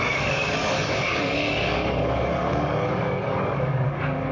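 Two street cars launching side by side in a drag race and accelerating hard down the strip. The loud engine and tire noise thins and fades from about halfway through as they pull away.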